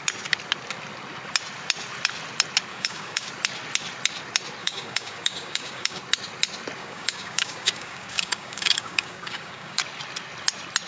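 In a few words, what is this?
hammer and chisel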